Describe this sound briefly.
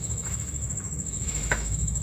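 Steady high-pitched insect trill over a low background hum.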